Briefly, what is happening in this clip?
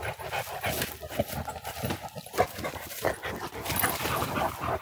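A dog panting in quick, rhythmic breaths.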